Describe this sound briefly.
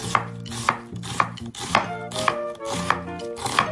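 Chef's knife chopping onion on a wooden cutting board.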